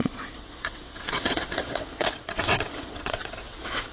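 Clear plastic DVD case being handled and opened, a string of light plastic clicks and crackles with one sharper click about two seconds in.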